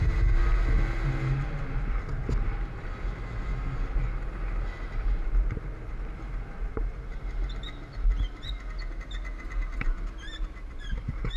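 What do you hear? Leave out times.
A Peugeot Vivacity 50cc scooter's engine running on the road, its variator and rollers modified to lift the speed restriction, with wind rumbling on the microphone.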